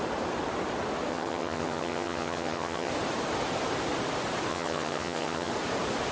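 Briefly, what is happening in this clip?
Steady rushing noise, even throughout, with no tones or distinct events.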